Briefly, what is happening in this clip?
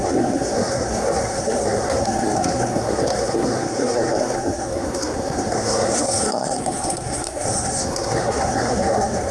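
Sea water sloshing and washing against a rocky shore, a steady noisy wash with scattered knocks and taps.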